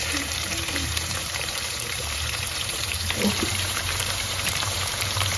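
Freshly added sliced red onions frying in hot oil in a pan: a steady sizzle with fine crackling.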